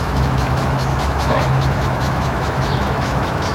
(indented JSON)
{
  "title": "Rijeka, Croatia, Natural History Museum - Natural History Museum 01",
  "date": "2013-04-01 17:05:00",
  "latitude": "45.33",
  "longitude": "14.44",
  "altitude": "35",
  "timezone": "Europe/Zagreb"
}